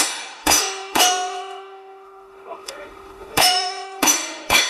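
Single-action revolver shots at steel targets, each crack followed by the ring of a struck steel plate. Three shots come about half a second apart, then a pause of about two and a half seconds, then three more.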